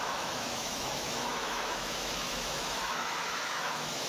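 Pressure-washer jet spraying water onto a stripped scooter's bare frame and engine: a steady, loud hiss.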